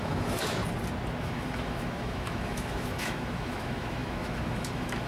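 Plastic chainsaw housing being handled and set on a steel workbench during reassembly: a sharp knock about a second in, a second knock about three seconds in, and a few light clicks near the end, over a steady low hum.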